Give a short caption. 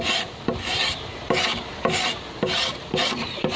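Knife blade scraping the outer skin off a green bamboo pole in quick, repeated rhythmic strokes.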